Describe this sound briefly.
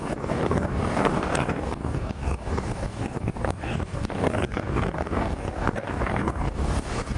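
Wind buffeting the microphone over the rush of water along the hull of a heeled sailboat under sail. It is a steady, loud, fluttering rumble throughout, with no engine.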